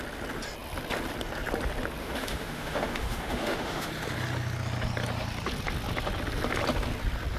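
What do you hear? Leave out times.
Mountain bike descending rough dirt singletrack: tyres rolling over dirt and rock, with frequent sharp rattles and knocks as the bike hits bumps.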